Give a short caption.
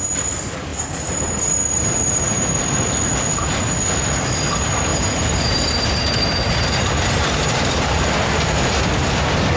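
Freight cars rolling past with a steady rumble from their wheels on the rails.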